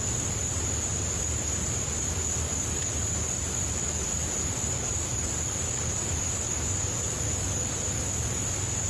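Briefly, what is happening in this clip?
Night insects singing in a steady, unbroken high-pitched chorus, over a low background hum.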